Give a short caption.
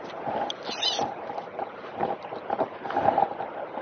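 Shallow river riffle running and gurgling over stones.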